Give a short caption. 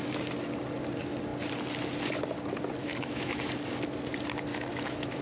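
Black plastic trash bags rustling and crinkling as gloved hands rummage through them, with snack wrappers and cardboard boxes shifting.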